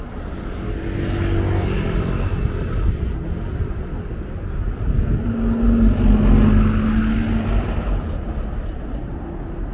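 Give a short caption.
Street traffic.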